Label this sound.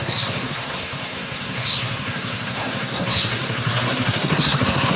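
vehicle engine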